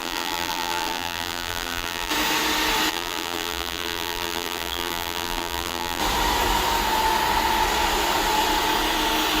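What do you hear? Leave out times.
Robot vacuum cleaner running across the floor: a steady mechanical hum of its motor and brushes.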